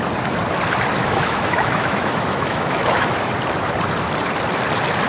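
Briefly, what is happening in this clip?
Soft ocean waves breaking and washing up the beach.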